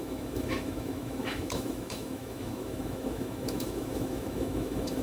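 A few small sharp clicks and taps as a plastic spudger pries at the connectors and parts of a smartphone's main board, one louder click just under two seconds in, over a steady faint hum.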